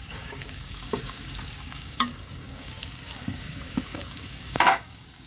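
Marinated fish pieces sizzling in hot oil on a tawa, with scattered pops and one louder pop near the end.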